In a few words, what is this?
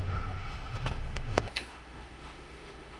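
utensil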